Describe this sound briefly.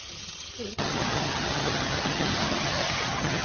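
A steady, unpitched rushing noise.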